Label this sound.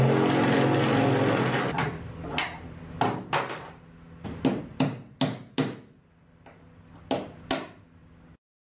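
hammer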